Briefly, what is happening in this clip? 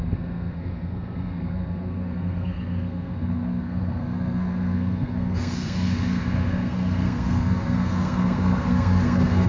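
ScotRail Class 170 Turbostar diesel multiple unit passing on the line.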